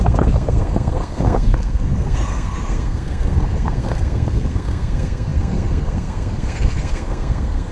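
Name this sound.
wind noise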